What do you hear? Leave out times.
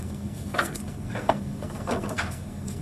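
Plastic and foil wrapping of trading card packs being torn open and crinkled, with scattered clicks and taps of cards being handled.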